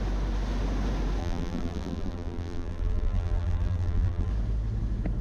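Toyota Land Cruiser driving off-road: the engine drones steadily under wind and rough road noise.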